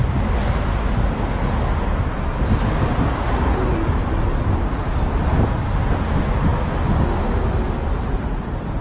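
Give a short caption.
Street traffic with a double-decker bus passing close.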